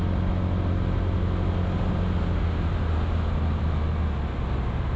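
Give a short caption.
Honda ADV160 scooter riding at a steady cruise: the single-cylinder engine and wind noise make a steady low drone.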